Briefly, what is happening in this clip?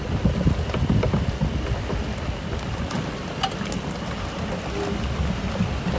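Side-by-side utility vehicle driving slowly over dry grass and rough ground.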